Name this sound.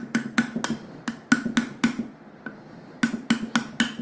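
hammer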